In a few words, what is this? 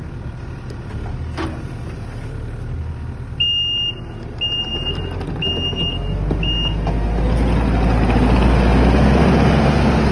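track loader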